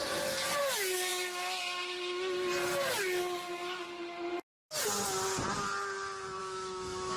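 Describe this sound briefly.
Racing motorcycles passing at high speed.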